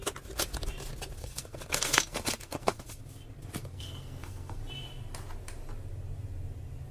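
Cardboard box slid open and a clear plastic packaging tray handled: a run of clicks and rustles, busiest about two seconds in, then sparser, quieter handling.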